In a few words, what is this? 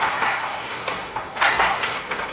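chalkboard eraser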